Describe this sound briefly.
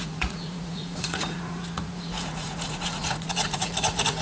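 Kitchen knife cutting raw steak against a stone countertop: soft sawing and scraping, with small taps of the knife and fork.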